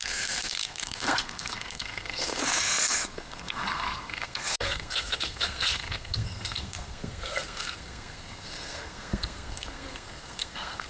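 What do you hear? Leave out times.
Close-up eating sounds.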